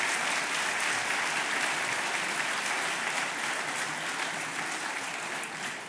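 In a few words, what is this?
applause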